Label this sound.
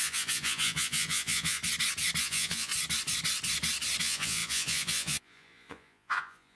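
sandpaper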